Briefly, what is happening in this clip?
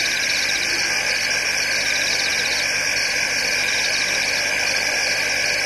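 Night chorus of frogs and insects: steady high-pitched trilling with a finer pulsing layer over it.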